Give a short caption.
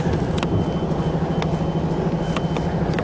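Mercedes Actros lorry's diesel engine running at low revs while the truck reverses slowly onto a loading bay, with the reversing alarm's high thin tone sounding on and off. A few sharp clicks come through over the engine.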